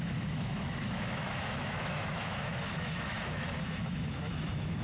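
Airbus A330 jet engines running loud and steady as the airliner rolls out along a wet runway after landing, spoilers up, with a rushing hiss over a deep rumble.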